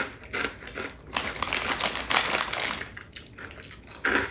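Crunching of small, hard turtle-shaped crackers being chewed close to the microphone, mixed with the crinkle of a foil snack bag: an irregular run of crisp cracks.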